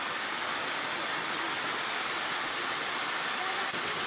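A pair of firework fountains spraying sparks with a steady, even hiss. There is a single small click about four seconds in.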